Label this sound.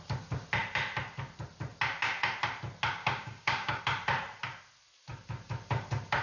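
knife chopping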